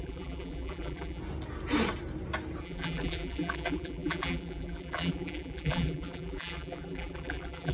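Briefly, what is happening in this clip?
Plastic parts of a Zebra ZC100/300 card printer's feeder assembly clicking and knocking as they are pried and handled.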